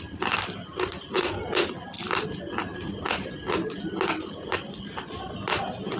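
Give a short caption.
Slate pencils being bitten and chewed.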